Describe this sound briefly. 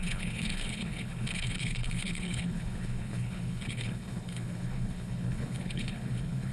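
Road and engine noise heard from inside a moving car, a steady low hum, with short, irregular bursts of higher-pitched noise on top.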